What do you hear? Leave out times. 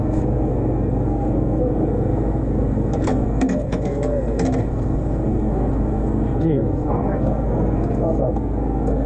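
A boat's engine running steadily at one constant speed: a deep, even hum whose pitch does not change.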